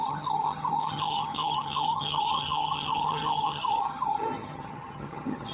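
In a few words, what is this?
siren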